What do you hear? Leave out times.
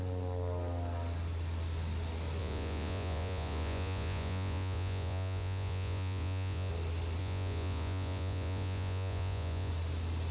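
Cessna 208 Caravan's PT6 turboprop engine and propeller running as the plane taxis onto the runway for takeoff, heard from a camera mounted outside on the float.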